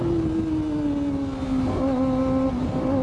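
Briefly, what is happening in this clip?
Kawasaki ZX-25R's 249 cc inline-four engine running high in the rev range, heard from the rider's helmet.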